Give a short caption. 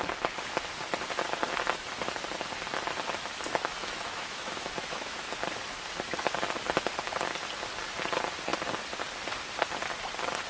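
Steady rain falling.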